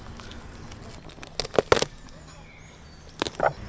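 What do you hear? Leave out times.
Sharp knocks and cracks from butchering a lamb carcass on a wooden table.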